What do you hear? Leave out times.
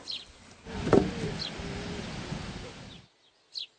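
Birds chirping now and then.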